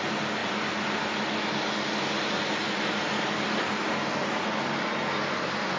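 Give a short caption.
Heavy diesel earthmoving machinery running steadily under load, with the engine drone and the scrape and clatter of work mixed together.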